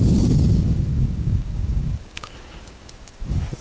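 A breath out close to the microphone, then a few faint, sharp clicks of a stylus on a drawing tablet a little past halfway as a structure is sketched.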